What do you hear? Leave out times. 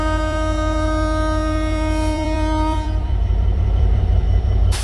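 Bangladesh Railway diesel-electric locomotive's engine running with a loud, steady drone, heard from close alongside.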